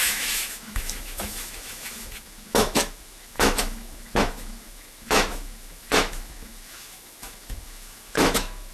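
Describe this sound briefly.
Metal bench scraper cutting a rope of gnocchi dough on the counter.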